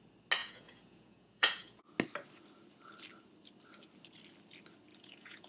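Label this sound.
mashed potatoes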